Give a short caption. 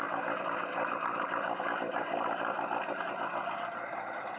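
Atomic 4 inboard gasoline boat engine being started.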